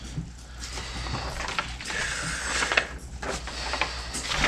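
A folded sheet of paper rustling as it is handled and turned over, with a few light taps.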